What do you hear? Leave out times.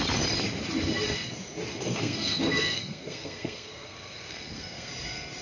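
Kyoto Municipal Subway 20 series electric train passing close by on a sharp curve, its wheels squealing against the rails amid the clack of wheels over the track.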